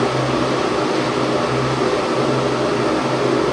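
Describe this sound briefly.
Electric water-heating machine running as it heats water: a steady hiss with a low electrical hum, unchanging, as the water warms toward a boil.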